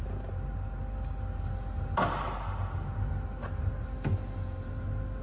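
A sharp metallic clank, ringing briefly, about two seconds in, then a couple of lighter metal taps as the welded steel seat frame is handled, over a steady electrical hum.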